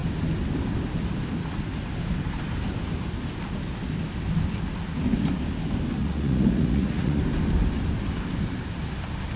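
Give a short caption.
Thunderstorm at night: steady rain, with rolling thunder that swells and fades several times.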